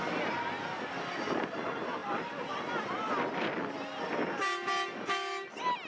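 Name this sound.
truck horn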